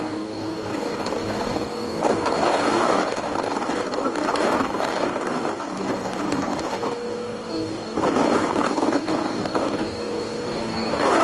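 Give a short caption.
Bissell CleanView upright vacuum running with a steady motor hum and a high whine.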